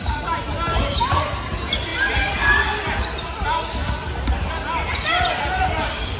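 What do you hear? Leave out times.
Basketball bouncing on a wooden court during a game, with voices echoing in a large sports hall.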